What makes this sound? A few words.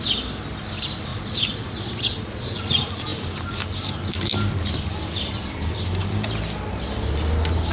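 rooster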